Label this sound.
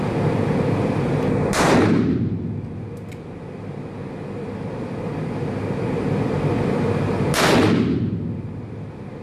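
revolver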